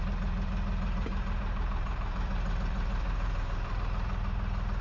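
Deutz-Fahr 55F tractor's diesel engine running at a steady speed.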